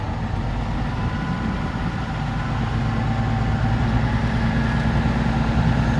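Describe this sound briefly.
Diesel-hydraulic narrow-gauge locomotive (MÁV Mk48) running.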